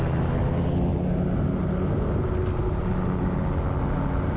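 Autogyro's engine and propeller running steadily, heard from on board: an even drone with a low rumble beneath it.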